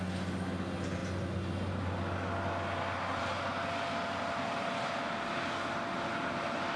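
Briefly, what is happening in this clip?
Vredo self-propelled slurry injector running steadily as it crosses grassland, its engine giving a low, even hum.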